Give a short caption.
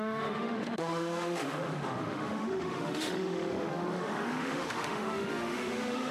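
Renault Clio Super1600 rally car's high-revving 1.6-litre four-cylinder engine, driven hard. Its note climbs and drops again and again as it accelerates, shifts and lifts for the corners.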